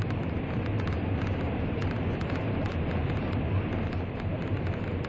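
Shinkansen train running at speed through a tunnel, heard from inside the car: a loud, steady, deep rumble of wheel and air noise, with faint scattered ticks over it.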